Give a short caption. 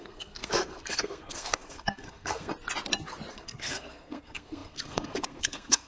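Close-miked eating.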